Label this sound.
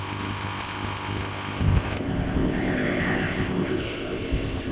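camera shutter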